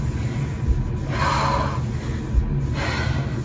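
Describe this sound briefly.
A woman breathing hard from exertion.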